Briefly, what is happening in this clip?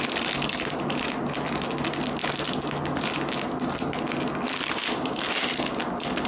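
Thin clear plastic packaging crinkling and crackling in the hands as silicone drinking straws are unwrapped from their plastic sleeves.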